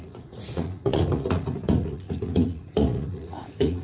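A metal fork striking and chipping at a ball of ice frozen in a balloon, a series of sharp knocks about every half second.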